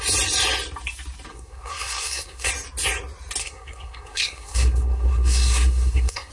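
Small scattered clicks and rustles of a man eating with chopsticks from a steel pot. About four and a half seconds in, a low rumble starts, lasts about a second and a half, and cuts off suddenly.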